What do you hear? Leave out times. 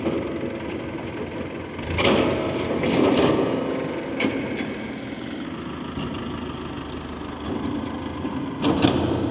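Diesel tractor engine running under a hydraulic tipping trolley.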